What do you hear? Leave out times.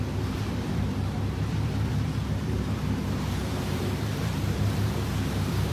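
Tour boat's engine running steadily with a low hum, under a loud, even rush of wind on the microphone.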